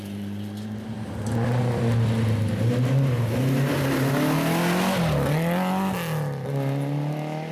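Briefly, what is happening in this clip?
Rally cars on a gravel stage, engines revving hard up and down through the gears as they come through, in several loud passes. The tyres scrabble and throw gravel.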